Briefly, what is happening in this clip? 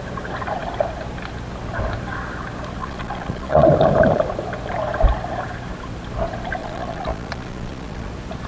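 Underwater ambience picked up by a camera held below the surface while snorkeling: faint scattered crackling clicks and soft muffled swells of water movement.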